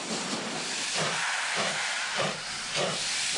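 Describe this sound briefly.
Ex-Deutsche Reichsbahn class 52 two-cylinder 2-10-0 steam locomotive (TCDD 56 548) hauling a freight train past.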